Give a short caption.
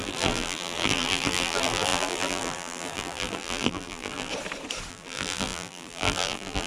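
Mountain bike riding down a rocky, grassy trail: tyres rolling over stones with frequent knocks and rattles from the bike, and wind noise on the microphone.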